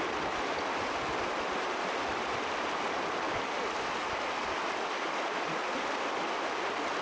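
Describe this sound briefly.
Steady rushing of a shallow river running over a stony bed.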